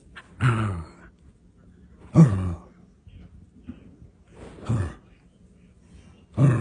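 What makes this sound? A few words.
dog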